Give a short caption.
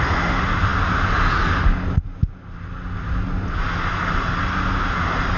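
Jet ski engine running under way, with wind buffeting the helmet-mounted microphone and spray and water rushing past.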